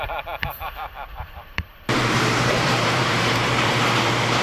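Hydraulic press pump motor switching on suddenly about two seconds in and running with a steady hum and a loud hiss. Before it there are two sharp clicks.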